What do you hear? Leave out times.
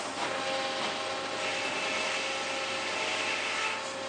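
Overhead sawmill's circle saws running with a steady whine.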